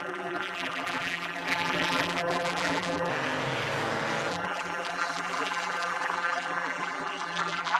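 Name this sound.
race car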